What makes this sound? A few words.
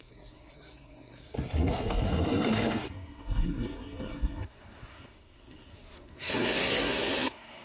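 cricket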